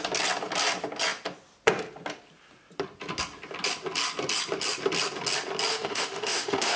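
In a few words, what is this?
ratchet wrench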